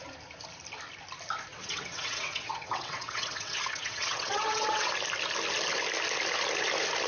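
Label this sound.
water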